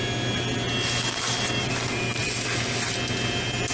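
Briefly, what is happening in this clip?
Fujifilm Instax mini camera's motor driving a print out through its rollers: a faint, steady high whine with a few small clicks.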